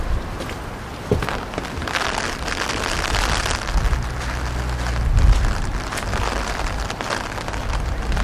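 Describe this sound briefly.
Rain falling on wet ground.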